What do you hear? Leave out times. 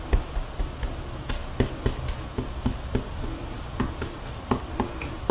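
A 1-inch paint brush being loaded with paint on a palette: soft, irregular taps and clicks of the brush against the palette.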